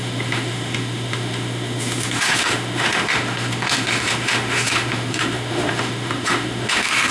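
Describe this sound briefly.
Protective paper backing being peeled off a plastic chassis plate: scattered crinkles and clicks.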